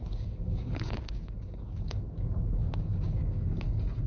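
Low, steady rumble of a car moving slowly, heard from inside the cabin, with a few short clicks around a second in and again near the end.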